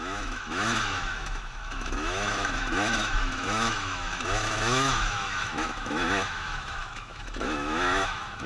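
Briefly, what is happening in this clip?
KTM 250 XC-W two-stroke single-cylinder enduro motorcycle ridden hard on a dirt trail, the engine revving up and down over and over as the throttle is worked.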